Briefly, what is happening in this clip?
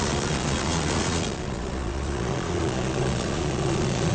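Double-decker bus heard from the upper deck while it drives, the engine running steadily with interior panels and fittings rattling along.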